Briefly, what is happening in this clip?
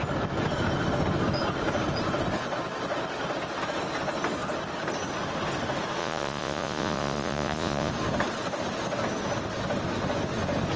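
TEM2 diesel shunting locomotive running along the track, heard from its cab.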